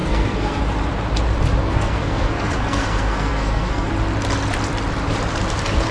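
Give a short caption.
Steady low rumble of a car ferry's engines and propulsion under way, with water noise and light wind on the microphone.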